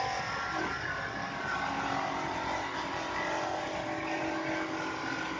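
DJ1250 CNC band sawing machine running, its band blade cutting through a stack of steel beams: a loud, steady machine noise with several held tones and no breaks.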